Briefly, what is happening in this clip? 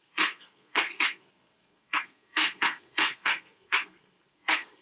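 Chalk writing on a chalkboard.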